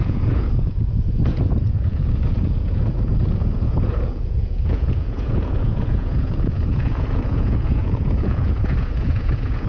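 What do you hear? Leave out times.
Wind buffeting a handlebar-mounted action camera's microphone during a fast mountain-bike descent, over the rumble of knobby tyres on gravel and dirt trail, with frequent small rattles and knocks from the bike going over bumps.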